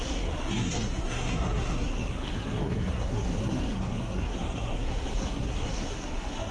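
Wind buffeting the microphone of a camera riding on a moving kite buggy, a dense low rumble mixed with the buggy's wheels rolling over wet sand. There is a brief louder rush about half a second in.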